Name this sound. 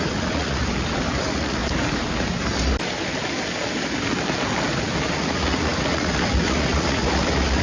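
rain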